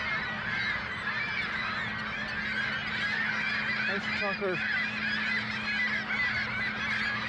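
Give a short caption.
A large flock of birds calling all at once in a dense, steady chorus of overlapping honking calls, with a faint steady low hum underneath.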